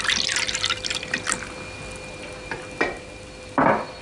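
Hot water poured from a metal kettle into a silver teapot, splashing for about a second and a half. Two brief knocks follow later.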